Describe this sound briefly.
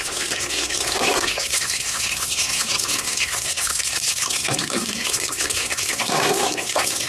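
Water pouring over a small stainless-steel charcoal grill and splashing onto the rocks and dirt below as the ash is rinsed out.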